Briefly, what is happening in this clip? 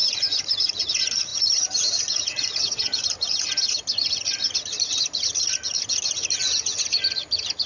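Kingfisher nestlings begging in the nest burrow: a steady, dense, high-pitched chirring chatter.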